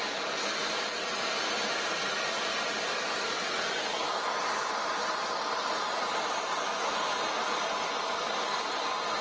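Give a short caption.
Handheld gas blowtorch burning with a steady hiss, heating small steel parts for oil blackening.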